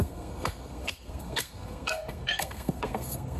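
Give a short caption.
Hatchet chopping and splitting kindling sticks on a log chopping block.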